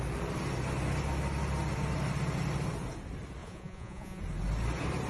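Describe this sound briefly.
Dump truck's diesel engine revving hard under load, the truck stuck with its front wheel sunk in a hole.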